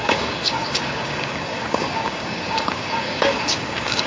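Tennis balls struck with rackets in a rally: two sharp, loud hits about three seconds apart, with fainter hits and ball bounces in between.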